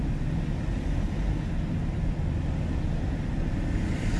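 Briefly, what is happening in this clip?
Car driving on the road: a steady low rumble of engine and tyre noise.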